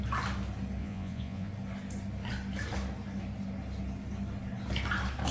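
Water splashing in short bursts, three times, as a hand scoops water from a plastic dipper and wets a baby monkey's head and fur.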